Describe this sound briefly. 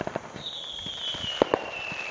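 Fireworks display: a rapid, irregular series of bangs and pops with patches of crackling.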